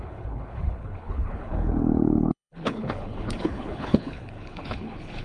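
Low rumbling noise of a small fishing boat at sea, with a pitched hum swelling for about half a second just before the sound cuts off abruptly. After the cut comes a thinner background with scattered sharp clicks and knocks.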